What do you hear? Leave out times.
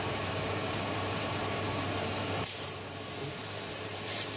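Handheld electric heat gun blowing steadily over a plastic sheet being softened for vacuum forming, with a low hum beneath.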